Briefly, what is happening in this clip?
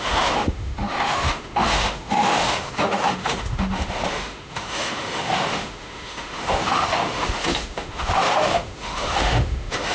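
A straightedge scraping back and forth over freshly laid wet cement, screeding the floor level in a run of uneven strokes.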